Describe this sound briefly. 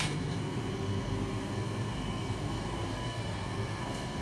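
A 30-tray rotary rack oven running, with its forced-draught burner firing: a steady mechanical hum with a few fixed tones.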